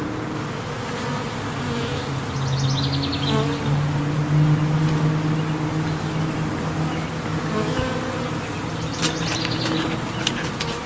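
Honey bees buzzing close by, a steady drone whose pitch wavers as individual bees fly in and out, with a few sharp ticks about eight and a half seconds in.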